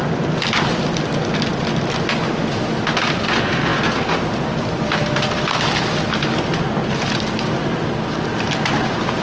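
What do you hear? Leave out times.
Caterpillar backhoe loader's diesel engine running steadily while its bucket works through ice-coated fallen tree limbs, which snap and crack repeatedly in scattered bursts.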